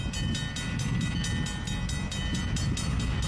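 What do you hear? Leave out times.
Low, uneven rumble of CN diesel switching locomotives approaching slowly with their train, the engines heard from a distance, with faint steady high tones above.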